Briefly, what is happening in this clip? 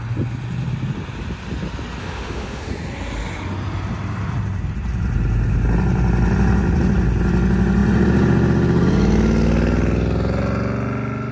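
Car engines running, with wind noise on the microphone.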